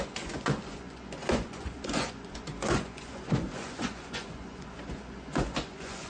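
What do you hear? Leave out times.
A large cardboard shipping box being handled and opened: scattered knocks, taps and clicks against the cardboard, with bursts of cardboard and plastic wrap rustling later on.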